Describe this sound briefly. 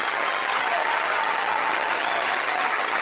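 Concert audience applauding, with scattered shouted cheers and whistles through the clapping.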